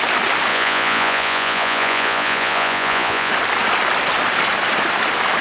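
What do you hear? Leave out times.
Flash-flood runoff rushing across a paved street and over the curb, a steady sound of fast, shallow moving water.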